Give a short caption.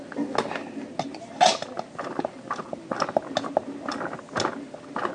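A spoon handle tapping and scraping inside a plastic bottle-top funnel as filling is pushed down into a balloon: irregular sharp clicks and crunchy scrapes.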